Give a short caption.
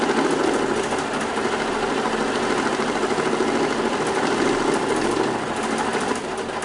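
Banknote counting machine running US $100 bills through at high speed, a steady whirring rattle.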